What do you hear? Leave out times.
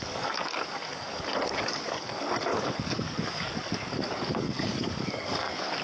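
Choppy sea water splashing and slapping against the hull of a small sailing boat under way, with wind buffeting the microphone; one sharp click late on.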